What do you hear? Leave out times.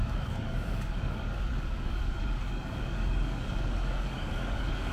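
Motor vehicle noise.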